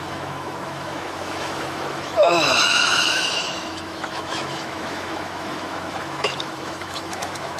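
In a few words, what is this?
sigh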